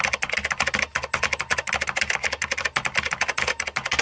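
Rapid typing on a computer keyboard: a quick, uneven run of key clicks.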